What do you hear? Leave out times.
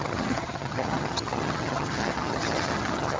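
Chevrolet Colorado ZR2 pickup driving slowly past on snow with chains on its tyres: the engine runs with a low steady hum under a rhythmic clinking and clattering of the chains and crunching snow.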